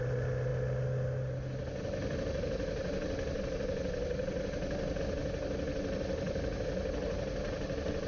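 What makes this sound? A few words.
vehicle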